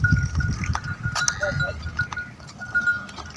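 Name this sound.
animal bell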